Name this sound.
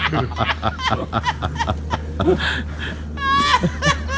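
laughter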